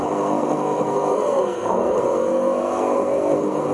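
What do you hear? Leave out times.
Corded Skil jigsaw cutting a curved line through a plastic cooler lid, its motor running at speed with the blade chattering in the plastic. The pitch dips and recovers a few times during the cut.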